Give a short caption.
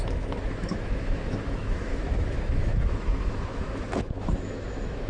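Handling noise and a few sharp clicks.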